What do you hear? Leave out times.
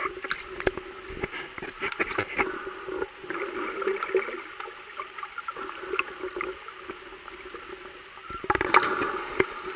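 Muffled underwater water sloshing and bubbling, heard through a camera's waterproof housing, swelling and fading several times, with scattered small clicks and knocks.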